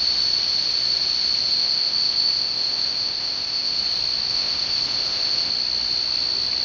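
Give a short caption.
Steady high-pitched insect trilling at two pitches, typical of crickets, over a faint hiss.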